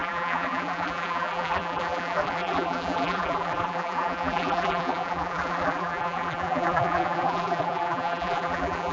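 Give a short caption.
Steady motorway traffic: lorries and cars passing, a continuous rush of tyre and engine noise that swells and eases as each vehicle goes by.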